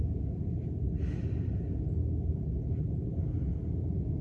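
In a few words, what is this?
breathing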